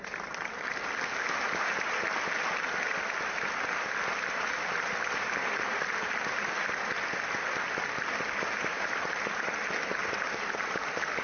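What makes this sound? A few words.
audience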